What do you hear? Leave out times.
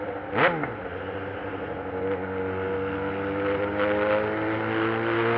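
Motorcycle engine riding in traffic, its pitch climbing as it accelerates and dropping at each gear change or easing off, over and over. A few sharp clicks cut through it.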